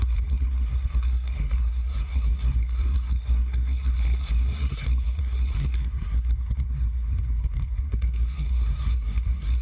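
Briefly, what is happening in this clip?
Wind buffeting the microphone of a road bike's camera during a fast descent: a loud, steady low rumble, with the hiss of tyres on wet pavement rising and falling over it.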